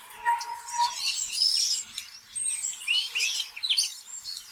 Birds Belém, Lisboa, Portugal - Birds of Confinement
Birds on trees, Belém, weekend confinement. Recorded on a zoom H5 with a HSX6 XY stereo capsule and isotope RX treatment.